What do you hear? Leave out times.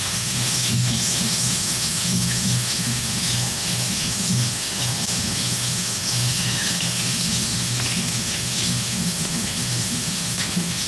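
Breaded chicken breast pieces shallow-frying in oil in a frying pan, giving a steady sizzle.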